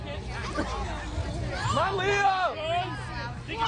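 Spectators chattering, with one voice yelling a long, drawn-out call about one and a half seconds in, over a steady low hum.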